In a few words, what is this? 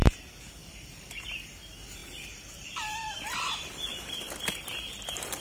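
forest ambience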